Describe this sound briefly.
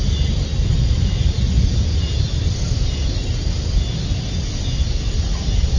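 Summer-night insect chorus dominated by crickets trilling steadily, over a constant low rumble.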